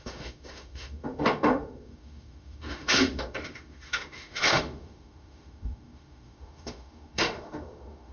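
A handful of separate knocks and clatters of hand tools being handled and set down on sheet metal, the loudest about three and four and a half seconds in.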